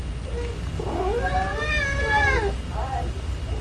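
Domestic cat meowing: one long drawn-out meow that rises and then falls in pitch, starting about a second in, followed by a short, fainter call.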